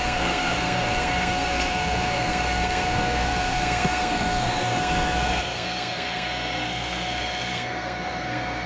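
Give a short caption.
TIG welding arc on stainless steel at about 73 amps, running steadily: an even hiss with a thin high whine.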